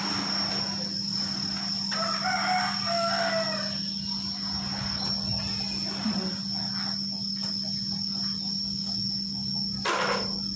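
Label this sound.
rooster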